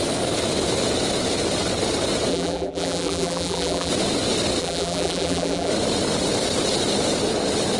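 Hot air balloon's propane burner firing in one long blast, a loud, steady roar that drops out for an instant about two and a half seconds in.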